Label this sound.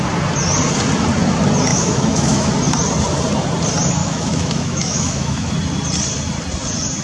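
bird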